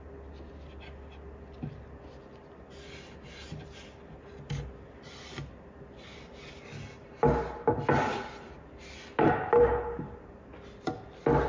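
Rag rubbing along a wooden riser board as stain is wiped on: faint handling ticks at first, then three pairs of sharp rubbing strokes against the wood in the second half.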